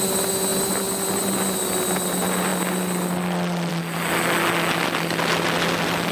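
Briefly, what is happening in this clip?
Electric motors and propellers of a multirotor drone buzzing steadily, heard from the camera mounted on the aircraft. The pitch drifts slightly up and down as the motors change speed.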